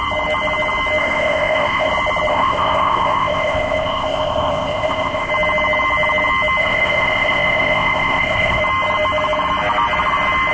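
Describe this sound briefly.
Deutscher Wetterdienst RTTY weather broadcast on a shortwave receiver: a radio teleprinter signal switching between two steady tones, with a background hiss, while it sends a marine weather report.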